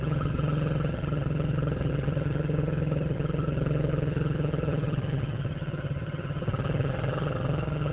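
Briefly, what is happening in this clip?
Craftsman LT1000 lawn tractor engine running steadily under load as it drives through sand and shallow river water.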